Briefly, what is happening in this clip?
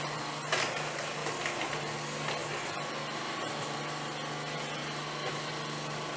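Coconut husk peeling machine running steadily with a constant hum, its spiked rollers tearing the fibrous husk off coconuts fed in by hand, with a few sharp cracks.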